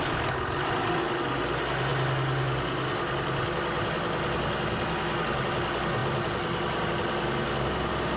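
Diesel engine of a John Deere 6920S tractor running steadily as it tows a trailer loaded with shelled corn across a field.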